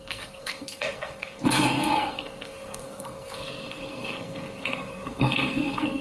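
Close-up eating sounds: a fork clicking against a foil tray, then chewing and wet mouth sounds while battered flounder is eaten, loudest about one and a half seconds in. A faint steady hum lies underneath.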